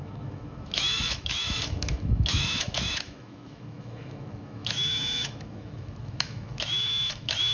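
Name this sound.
impact driver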